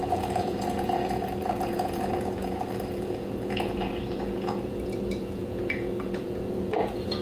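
Single-serve coffee brewer dispensing hot water into a ceramic mug: a steady machine hum with water running. There is a short knock about six and a half seconds in.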